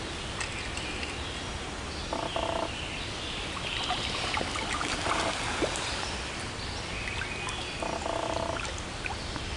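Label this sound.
fish splashing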